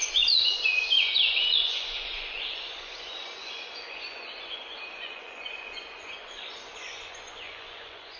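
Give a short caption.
Birds chirping and twittering.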